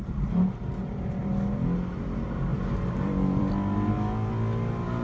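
2012 Ford Mustang's 3.7-litre V6 working hard at high revs, heard from inside the cabin. Its pitch dips briefly about half a second in, then climbs back and holds high.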